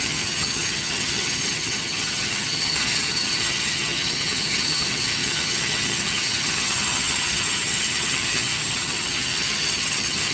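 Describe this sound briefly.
Freight cars rolling past on curved track, steel wheels squealing against the rail in several high, steady tones over a continuous rumble and rattle of the wheels.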